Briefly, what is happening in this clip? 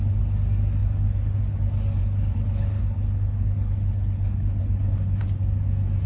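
A bus engine and road noise heard from inside a double-decker as a steady low rumble while it drives along.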